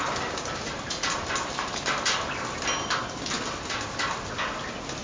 Soundscapes > Urban
Rain scaffolding lower
A mild rain falling on a scaffolding, more ambient recording. Raindrops hitting the metallic / aluminum structure. Rain is starting again at +/- 3'. In the background, some people walking on a gravel path. 2 x EM272 Micbooster mics, Tascam FR-AV2
dripping, echafaudage, water, drops, scaffolding, field-recording, pluie, weather, rain, metal, wet, drip, raindrops